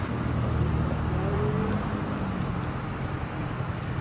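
Steady low rumble of a running motor vehicle, a little louder in the first couple of seconds.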